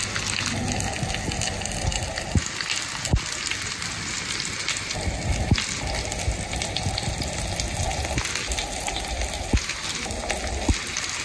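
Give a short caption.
Masala-coated fish pieces shallow-frying in oil on a flat iron tawa: a soft crackling sizzle, with a few sharp clicks of tongs and spatula against the iron.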